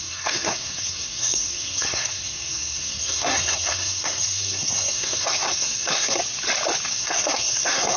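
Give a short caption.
Great Pyrenees dog eating wet mud.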